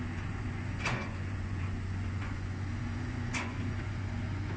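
Kobelco SK200 excavator's diesel engine running steadily, with two sharp clanks from the working machine about two and a half seconds apart.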